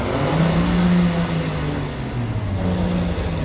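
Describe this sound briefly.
Semi truck's diesel engine running hard under load while pulling a weight sled, its pitch rising and falling.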